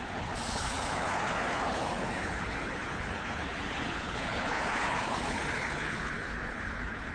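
Road traffic on a busy city street: steady traffic noise with two vehicles passing close by. Their tyre and engine noise swells and fades, peaking about one and a half seconds in and again about five seconds in.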